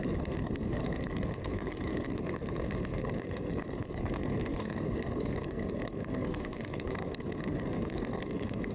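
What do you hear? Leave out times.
Iceboat sailing fast on smooth lake ice: a loud, steady low rumble from its runners on the ice, picked up by a camera fixed to the hull.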